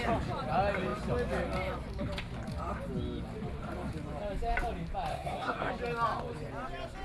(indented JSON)
{
  "title": "羅東鎮仁愛里, Yilan County - Softball game",
  "date": "2014-07-27 13:41:00",
  "description": "Softball game, Hot weather, Traffic Sound\nSony PCM D50+ Soundman OKM II",
  "latitude": "24.69",
  "longitude": "121.75",
  "altitude": "11",
  "timezone": "Asia/Taipei"
}